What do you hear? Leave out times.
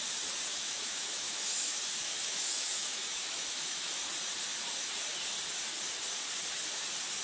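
Steady forest ambience: a high, even insect drone over a constant hiss.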